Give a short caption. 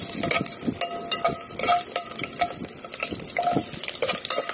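Sliced onions frying in hot oil in a metal pot over a wood fire, sizzling steadily, with a utensil scraping and clicking against the pot as they are stirred.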